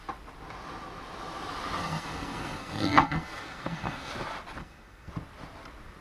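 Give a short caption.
Cardboard game box being handled, turned over and its flaps opened: irregular rustling and scraping of cardboard, with a few sharp knocks.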